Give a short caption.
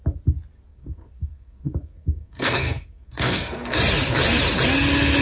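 Cordless drill boring a hole through a PVC pipe: a few light handling clicks.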